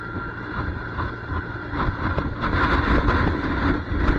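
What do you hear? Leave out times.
Heavy-lift helicopter flying with a slung load.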